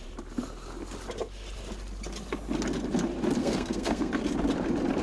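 Battery-powered Worx electric lawnmower running and cutting grass, with scattered clicks; it gets louder about two and a half seconds in.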